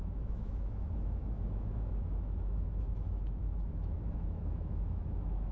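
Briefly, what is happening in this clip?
Steady low rumble and drone of a vehicle's engine and tyres while driving, heard from inside the cabin.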